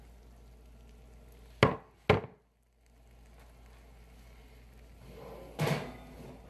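Two sharp knocks about half a second apart, then a run of clunks and rustling in the last couple of seconds from hard objects being handled.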